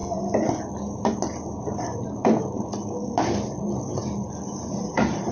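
Slotted spatula stirring chicken pieces in a nonstick frying pan, scraping and knocking against the pan in a scatter of sharp taps, the loudest about two seconds in.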